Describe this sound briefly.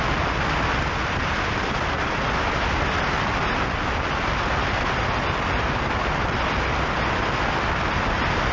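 Steady rush of wind and road noise on the microphone of a camera mounted on a motorcycle cruising along at road speed, with no let-up or change in pace.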